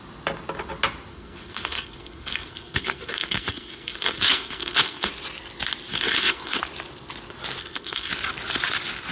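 A kraft padded bubble mailer being cut and torn open by hand: irregular paper crinkling and tearing with sharp crackles, loudest about halfway through.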